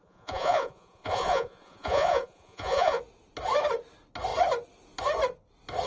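Hand file stroking across the end face of a small Stuart S50 model steam engine cylinder casting held in a bench vise: about nine even rasping strokes, a bit under a second apart, with short quiet gaps for the return stroke. The file is dressing casting flashing off the cylinder's end.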